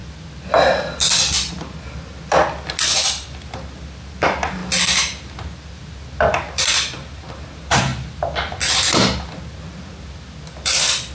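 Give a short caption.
Ratchet torque wrench on an oil-filter wrench cap, worked in short strokes to tighten a new oil filter on a Suzuki SV650 to 20 Nm.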